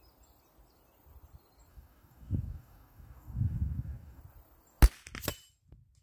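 A single shot from a Remington 597 .22 LR semi-automatic rifle about five seconds in, a sharp crack followed a split second later by a second crack. Before the shot there are only faint low rumbles and distant bird chirps.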